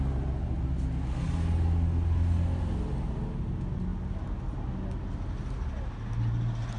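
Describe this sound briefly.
A motor vehicle's engine running close by, its low hum rising and falling in pitch as it revs.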